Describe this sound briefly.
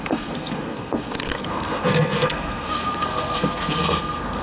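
Irregular clicks and knocks from handling the wooden case of a Singer 12K hand-crank sewing machine: a key working in the cover's lock and wood knocking on wood.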